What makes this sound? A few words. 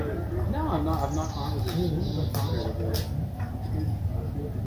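voices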